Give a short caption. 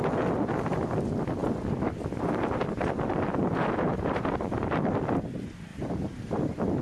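Wind buffeting the microphone.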